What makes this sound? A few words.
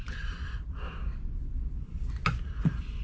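spoon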